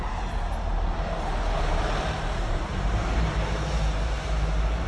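Road traffic from a vehicle passing on the street: a steady low rumble with a hiss that swells about one and a half seconds in.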